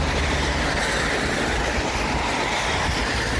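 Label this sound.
road traffic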